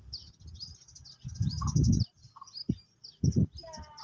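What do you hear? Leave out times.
Wind buffeting the microphone in irregular low gusts, with small birds chirping high and repeatedly throughout.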